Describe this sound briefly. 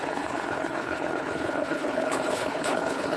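A steady mechanical hum with a thin, constant whine.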